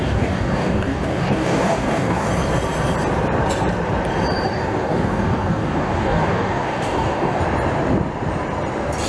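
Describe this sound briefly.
Budapest trams, including old Ganz UV cars, rolling past on the rails, with steady running noise and wheel squeal on the curved track.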